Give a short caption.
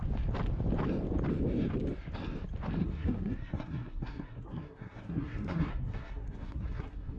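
Hooves of a three-year-old gelding at a walk on dry dirt and grass, a steady run of clip-clop footfalls, with wind buffeting the microphone.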